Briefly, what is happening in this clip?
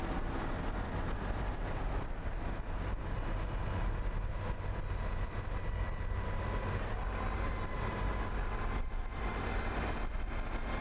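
Diesel farm tractors, a John Deere, a Valtra and Massey Fergusons, driving slowly past one after another, their engines running steadily at close range.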